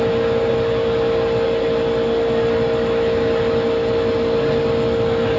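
A steady hum with a constant mid-pitched tone, over a low, even rumbling noise.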